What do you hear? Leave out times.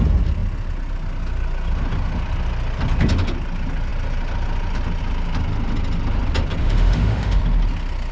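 Off-road jeep's engine running steadily as it drives over a rough dirt track, with a few sharp knocks and rattles from the bumpy ride.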